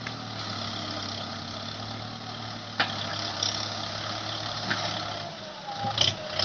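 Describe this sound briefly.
Ford farm tractor's engine running steadily under load as it pushes brush with a front blade.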